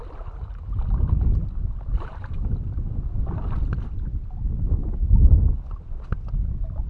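Wind buffeting the microphone in an uneven low rumble, with scattered sharp clicks and scuffs of footsteps over rocks.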